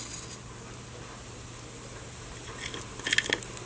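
Cumin seeds poured into hot oil in a stainless steel pan, with a brief sizzle as they land. About three seconds in comes a quick cluster of small crackles as the seeds begin to fry.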